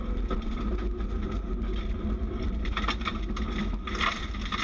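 Subaru rally car's engine running at speed, heard from inside the cabin, with short clicks and rattles of gravel against the car, thickest near the end.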